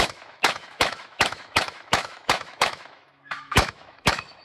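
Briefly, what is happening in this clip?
Rapid pistol fire in strings.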